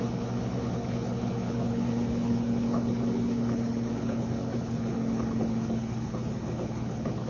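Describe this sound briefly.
GE Profile UltraFast combo washer-dryer spinning: a steady motor hum whose pitch slowly falls, with scattered sharp knocks throughout. The knocking comes at high spin, and the owner is unsure whether it is normal.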